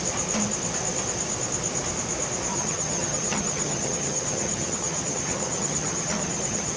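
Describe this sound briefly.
Crickets trilling steadily in one unbroken high-pitched chorus.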